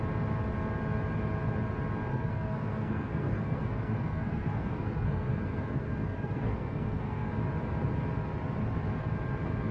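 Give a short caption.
Inside a JR 117-series electric train running at speed: the whine of its MT54 traction motors and gears, several steady tones over the rumble of wheels on rail.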